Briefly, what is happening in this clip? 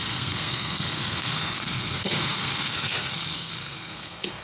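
A spatula scrapes and clicks against an aluminium wok as shredded young papaya is stirred, at irregular moments.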